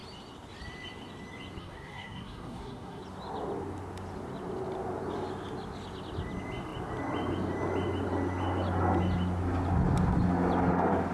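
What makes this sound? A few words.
propeller aircraft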